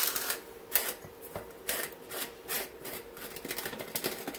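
A string of faint, short plastic clicks and scrapes as a Ninja blender's single-serve cup is handled and its blade base twisted off.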